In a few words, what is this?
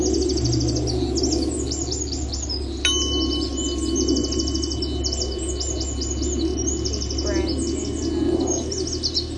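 tuning fork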